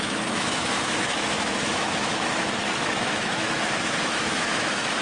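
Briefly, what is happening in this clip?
Surf washing and breaking, with the steady hum of fishing boats' motors running as the outrigger boats head out through the waves.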